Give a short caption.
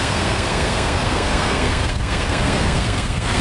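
Heavy storm surf breaking and churning on rocks in a steady rush, with wind buffeting the microphone.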